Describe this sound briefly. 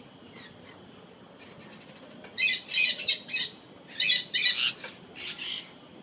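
Conures squawking.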